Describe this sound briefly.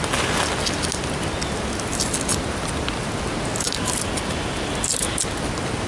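Shell of a cooked egg being cracked and peeled off by hand: scattered small clicks and crackles as pieces of shell break away.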